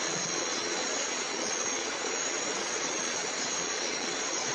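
Steady night chorus of rainforest insects: a continuous high-pitched buzzing over an even hiss.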